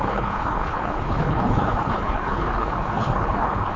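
Steady road noise of a car driving along a highway, picked up by a dashcam inside the car.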